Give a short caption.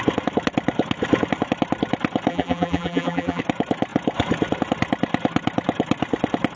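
Small boat engine idling steadily, with a fast, even chugging beat.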